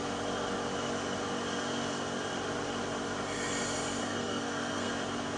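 Steady background hum from a running electric appliance, with a few held tones and a light hiss above, and a brief soft hiss about three and a half seconds in. No stitching from the sewing machine is heard.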